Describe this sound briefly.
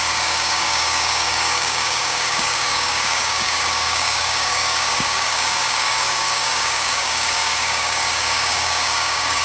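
Film projector running: a steady motor hum and whir with an even hiss, unchanging throughout.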